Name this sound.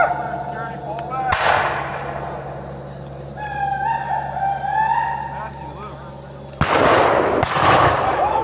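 musket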